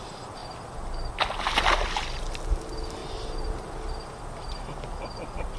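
A hooked small largemouth bass splashing at the pond's surface while being played on a fly rod: one noisy splash about a second in, another right at the end.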